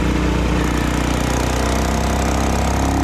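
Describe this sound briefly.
Onboard sound of a classic Ducati 450 single-cylinder racing motorcycle at speed, the engine note climbing with throttle and dropping sharply at gear changes several times, with wind noise.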